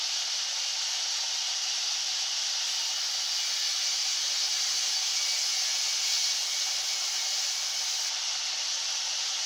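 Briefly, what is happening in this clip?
Sawmill band saw running and ripping lengthwise through a large log: a loud, steady hiss of the blade cutting wood.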